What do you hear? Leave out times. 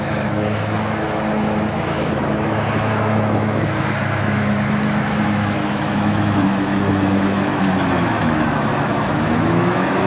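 Hustler Super Z zero-turn mower's engine running steadily while mowing tall, dry grass.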